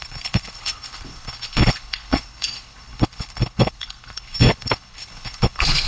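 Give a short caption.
Small metal clicks and taps as brass lantern valve parts and a wrench are handled.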